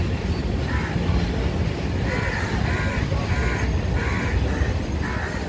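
A crow cawing over and over, about six harsh calls in a series, roughly two-thirds of a second apart, over a steady low rumble.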